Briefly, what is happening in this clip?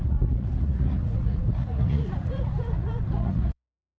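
Heavy wind buffeting the microphone.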